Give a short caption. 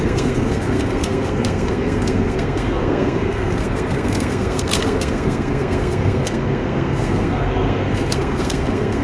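A steady low mechanical hum of kitchen equipment, with light scattered ticks of crisp cereal pieces dropping onto glazed donuts and parchment paper.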